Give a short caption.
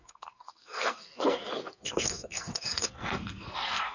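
Blue painter's tape being pulled off the roll and wrapped around a body-armor panel on a plastic water jug: short, irregular tearing and crinkling sounds, with plastic rustling.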